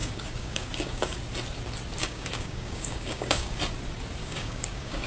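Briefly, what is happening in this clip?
Close, quiet mouth sounds of a person chewing a fried chicken burger: soft scattered clicks and crunches.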